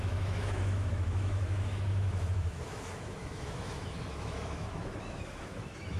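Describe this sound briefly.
Motorboat running at speed across choppy water: a steady engine drone under the hiss of spray and wind.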